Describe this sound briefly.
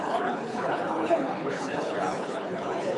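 Many people talking at once: the overlapping chatter of a party crowd in a hall, with no single voice standing out.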